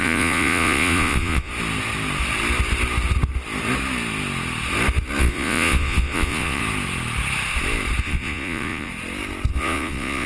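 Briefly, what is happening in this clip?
Dirt bike engine revving up and down as the bike is ridden hard on a motocross track, with the pitch climbing and dropping repeatedly through the gears. Heavy wind buffets the helmet-mounted microphone underneath.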